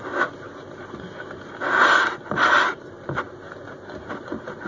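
Batter being stirred by hand in a bowl with a fork or whisk, the utensil scraping and clicking against the bowl to beat out flour lumps. Two louder scrapes come close together about two seconds in.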